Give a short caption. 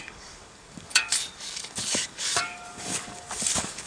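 Footsteps crunching over loose soil and a steel spade knocking and clinking a few times as it is carried.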